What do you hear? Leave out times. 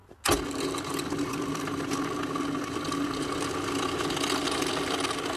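Pedestal drill press motor running steadily while its bit drills holes in a blue plastic sheet.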